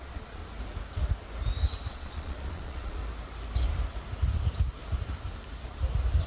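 Wind buffeting the microphone in uneven gusts, with a faint bird call rising briefly about two seconds in.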